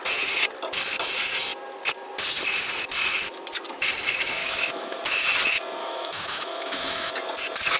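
Grinder working over the rusted steel of a VW bus frame, cleaning up the cut edges: a faint abrasive hiss and scrape that stops and starts abruptly several times.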